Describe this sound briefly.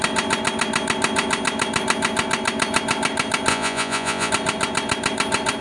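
Excavator-mounted hydraulic breaker hammering into hard, stony ground: a rapid, even series of chisel blows over the excavator's steady engine.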